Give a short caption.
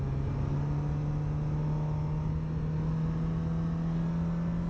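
Motorcycle engine running at a steady throttle, its pitch slowly rising as the bike gently picks up speed, heard from on board with wind rumble on the microphone.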